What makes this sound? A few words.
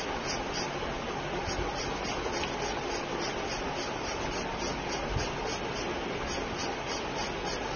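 pencil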